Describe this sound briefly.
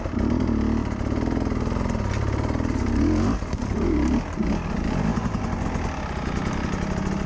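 Sherco 300 enduro motorcycle engine run hard in short, uneven revving bursts as the bike picks its way up a steep trail, with another dirt bike running ahead.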